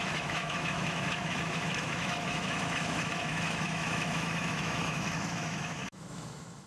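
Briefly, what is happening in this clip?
Small stationary petrol engine running steadily under load, driving a plastic shredder that chops plastic oil bottles into flakes.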